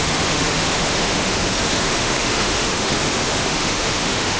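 A waterfall in full flood after heavy rain, plunging down into a rock cave: a loud, steady rushing roar of water.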